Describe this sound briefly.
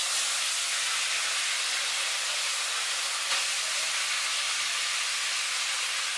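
Boiled egg noodles dropped into hot oil in a kadai.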